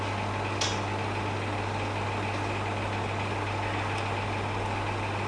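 Steady low hum over even background noise, with one brief click about half a second in.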